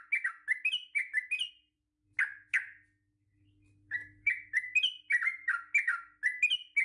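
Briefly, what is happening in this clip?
Caged yellow-vented bulbul (trucukan) singing. A long, dense trill opens.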